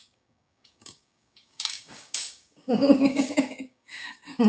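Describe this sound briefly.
Scattered light clicks and rustles as a glass of smoothie is handled and clothing brushes close to the microphone.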